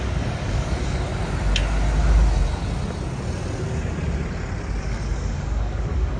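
Street ambience with a car driving past, its tyre and engine rumble loudest a little over two seconds in. A single short sharp tick sounds just before that.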